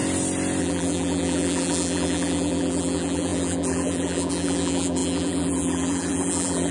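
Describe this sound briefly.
Hose-fed spray gun hissing continuously as it sprays white paint, over a steady hum.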